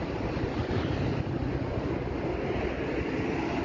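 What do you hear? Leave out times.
City road traffic heard from a moving vehicle: a steady engine drone with road and wind noise, and a few short car horn toots.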